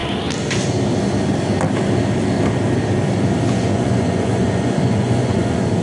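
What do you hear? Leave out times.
Steady low drone of a running fan.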